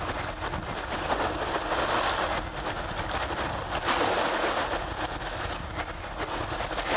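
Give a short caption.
Small Baltic Sea waves breaking and washing up a sandy beach: a continuous surf wash that swells and eases as each wave comes in.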